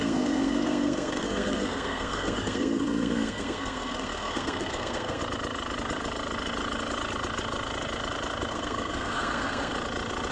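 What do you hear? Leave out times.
Dirt bike engine running under way.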